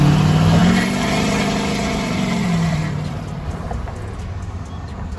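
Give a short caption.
Straight-piped 6.6 L LML Duramax turbo-diesel V8 accelerating on the road, heard from inside the cab.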